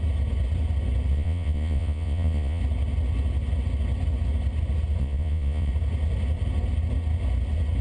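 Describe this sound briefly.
The 1965 Plymouth Belvedere drag car's engine heard from inside the cabin.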